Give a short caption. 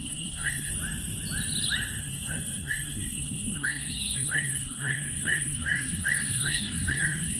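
Dusk chorus of wild animals.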